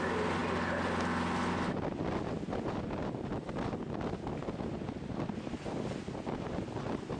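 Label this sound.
wind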